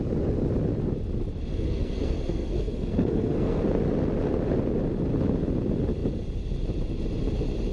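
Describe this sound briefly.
Low, steady rush of airflow buffeting a hang glider's wing-mounted camera microphone during a fast glide.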